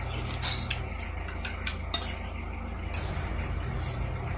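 Metal spoons and forks clinking and scraping on ceramic plates and a bowl while eating rice and fish, several sharp clinks spread through, over a steady low rumble.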